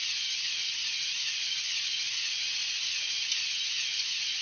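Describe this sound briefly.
LEGO Technic 42055 bucket wheel excavator running on its Power Functions XL motor: a steady high-pitched whir of the motor and plastic gears.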